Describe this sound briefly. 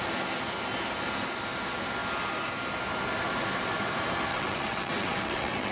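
Octagonal drum honeycomb paper machine running steadily.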